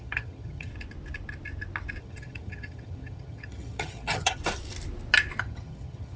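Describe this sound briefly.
Small clicks and light taps of hand work.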